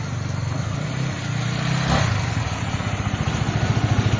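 Motorcycle engine idling with a steady, even pulse, growing gradually louder.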